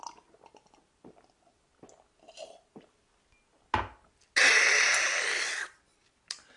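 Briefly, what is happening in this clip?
A man drinking from a glass in a few quiet sips and swallows.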